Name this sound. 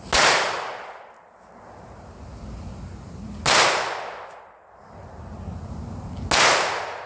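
pistol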